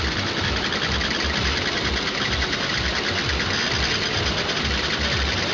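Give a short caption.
Many Simson single-cylinder two-stroke mopeds and scooters running together at close range, a loud, steady, dense rattle of massed small engines.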